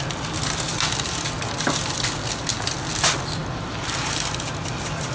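Gloved hand patting seasoning rub onto a raw brisket in a disposable aluminium foil pan: soft, faint squishes of meat with a few light crinkles and taps of the foil pan, over a low steady hum.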